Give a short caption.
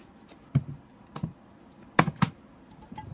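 Handling noise: about ten scattered clicks and knocks of small hard objects being picked up and set down.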